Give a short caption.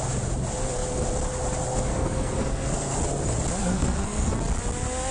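Suzuki GSX650F inline-four engine, with its exhaust baffles removed, under way: the revs climb and fall through a series of gear changes.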